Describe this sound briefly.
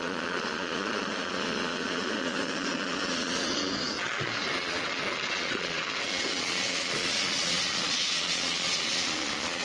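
Heavy diesel engine running steadily, with a few short knocks and rattles now and then.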